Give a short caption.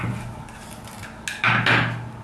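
Small product boxes and packaging handled on a tabletop: scattered clicks, taps and rustles, with a few sharper knocks, as boxes are set down and opened and a small brushless motor and a bag of screws are taken out and handled.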